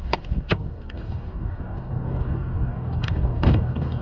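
Low rumble of wind on the microphone on an open boat, broken by several sharp clicks and knocks, with a low steady hum coming in about two seconds in.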